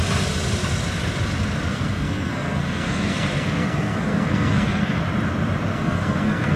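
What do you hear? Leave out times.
John Deere 9520RX tracked tractor's 13.5-litre PowerTech diesel engine running steadily under load as it pulls a loaded fertilizer spreader.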